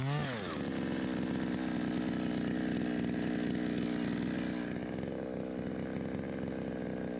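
Chainsaw revving up quickly, then running steadily at high speed for about seven seconds before cutting off suddenly.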